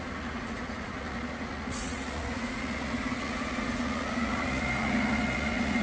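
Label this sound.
fire engine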